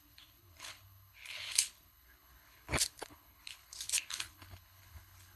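Handling noises from opening a liquid lipstick's packaging: scattered rustles and clicks. The loudest is a short rising hiss that ends in a sharp click about two seconds in, with a quicker cluster of clicks near the middle.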